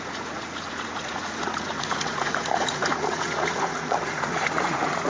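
Dog wading through shallow river water, its legs churning up a run of small splashes that grow louder about two seconds in.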